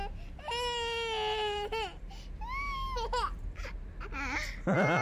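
Toddler girl crying in a series of long, held wails, the loudest and most strained one near the end: a tantrum at being refused a mobile phone.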